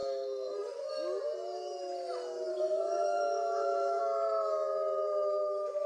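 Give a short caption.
Wolves howling in chorus, a white Arctic wolf among them: several long, overlapping howls that glide up and down in pitch.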